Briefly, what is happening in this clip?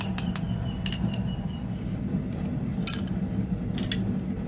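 Hand hammer striking red-hot steel on an anvil, bending over the split prongs of a forged finial: runs of quick, ringing blows with short pauses between, over a steady low hum.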